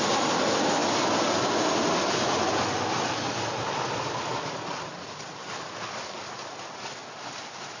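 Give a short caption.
An aircraft passing low overhead.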